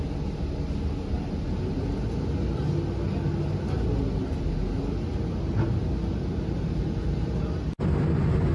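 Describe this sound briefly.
City transit buses running and pulling away past a covered platform, a steady low engine drone with engine pitch rising and falling as they accelerate. The sound changes abruptly several times, one pass after another.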